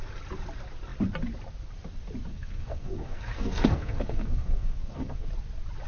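Small waves slapping against the hull of a boat at sea, with a steady low wind rumble and scattered irregular knocks.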